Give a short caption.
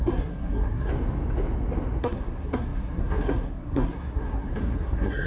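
Empty coal wagons of a freight train rolling past, their wheels clattering and knocking over the rail joints over a steady low rumble.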